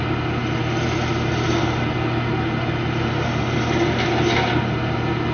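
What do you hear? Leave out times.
Bench drill press motor running steadily while a countersink bit tapers the holes in a laminated multiplex plywood slingshot frame.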